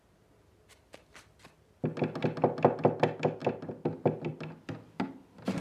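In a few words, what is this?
door knock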